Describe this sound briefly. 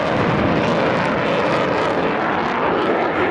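An F-16 Fighting Falcon's jet engine in afterburner during a fast low pass and banking turn overhead.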